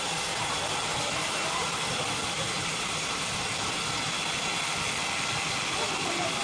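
Horizontal band sawmill running with a steady, even hiss from the band blade and its drive.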